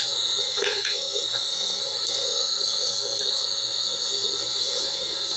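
Prestige induction cooktop whining steadily at a high pitch while heating the water bath of a double boiler, with a few light clinks of soap-base cubes against the steel bowl, the clearest about half a second in.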